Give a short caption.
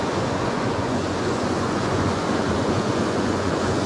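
Whitewater rapids of a small river rushing steadily over a stony bed.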